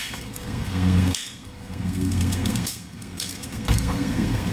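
Sharp metallic clicks and scrapes of a folding pocket multitool being handled and its pliers gripping the metal shell of a USB-C cable connector, about five distinct snaps spaced roughly a second apart.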